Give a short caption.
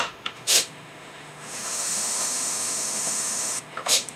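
A couple of sharp clicks.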